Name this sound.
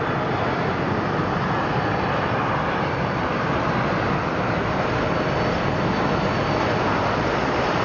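jet engine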